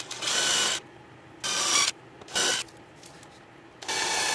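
Cordless drill boring 7/64-inch pilot holes into a boat's fiberglass gel coat: the motor whines in four short trigger bursts, each under a second, with pauses between them.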